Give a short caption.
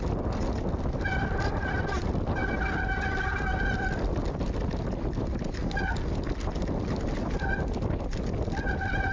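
Mountain bike riding down rough singletrack: a steady, loud rumble of tyres on the trail and wind on the camera.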